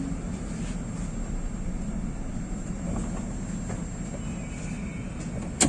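Steady low rumble of a metro train and the station around it. Near the end comes a sharp double knock, the loudest sound, after which the rumble grows louder.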